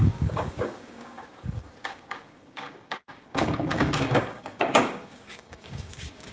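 A wooden panelled door being handled and opened by hand: rubbing, clicks and knocks, busiest about three and a half seconds in and ending with a sharp knock near five seconds. Low thumps at the start come from the phone being handled.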